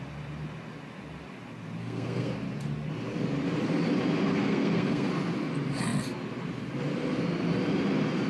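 Coach bus engine running and revving, growing louder about one and a half seconds in and swelling and easing, as the stuck bus tries to climb with a drive wheel spinning clear of the ground. A brief hiss about five and a half seconds in.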